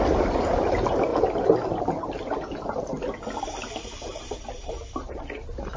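Steady noise of running water, quieter in the second half.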